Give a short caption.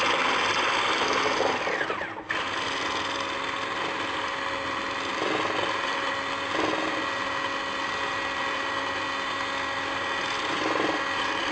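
Electric mixer with a balloon whisk attachment running at high speed, beating eggs and sugar for cake batter, a steady motor hum.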